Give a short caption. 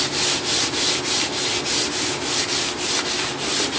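Gloved hands rubbing back and forth over a sheet of paper laid on tint film.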